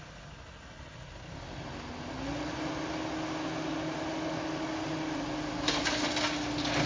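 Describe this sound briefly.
Diesel engines of a Caterpillar hydraulic excavator and a dump truck running.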